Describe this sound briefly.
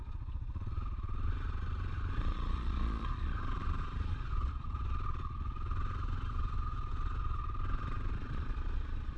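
KTM 640 Adventure's single-cylinder engine running as the motorcycle is ridden off.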